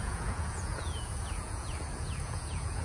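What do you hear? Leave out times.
Outdoor ambience: a steady low rumble under a steady high insect drone.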